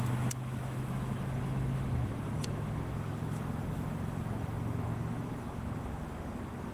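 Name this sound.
motor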